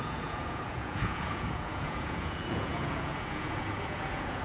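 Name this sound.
background noise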